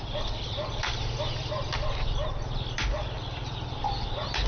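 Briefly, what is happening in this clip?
Chickens clucking and chirping.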